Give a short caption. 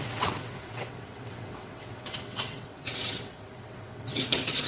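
Items being handled on a kitchen counter: about five short rustles and clatters.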